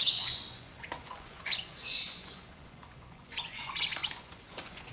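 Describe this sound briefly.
Young lovebird chicks giving many short, high-pitched chirping calls, the begging calls of chicks during syringe hand-feeding.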